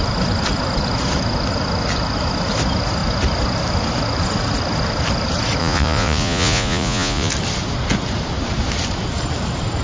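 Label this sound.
insect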